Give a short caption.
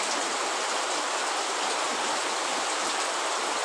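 Steady rain: a dense, even hiss of many drops falling on hard surfaces.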